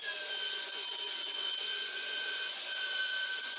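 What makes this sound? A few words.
CNC router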